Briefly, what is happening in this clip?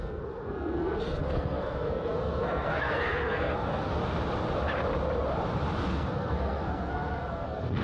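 Loud wind rush over the camera microphone during a fast speedriding descent under a small speed wing, with gusty surges and a wavering whistle now and then.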